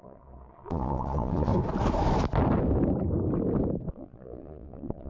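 Sea water splashing and sloshing against the tube of an inflatable Takacat catamaran, heard up close at the waterline. It is muffled for the first second, then loud, with a hissing rush of spray about two seconds in.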